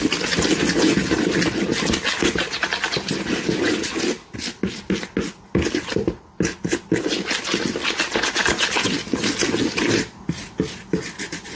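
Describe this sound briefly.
A metal spoon stirring a thick flour-and-spice paste in a bowl: steady wet scraping and squelching with frequent small clicks of the spoon against the bowl.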